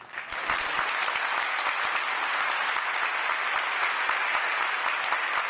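Large audience applauding: many people clapping at once, building within the first second and then holding steady.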